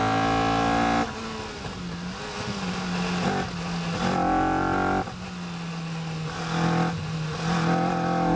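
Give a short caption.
Caterham R400's four-cylinder engine under hard acceleration, heard from the open cockpit. The revs climb repeatedly and drop sharply at each gear change.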